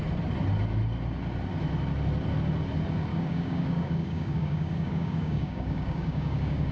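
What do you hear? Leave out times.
Articulated diesel city bus heard from inside the passenger cabin while driving.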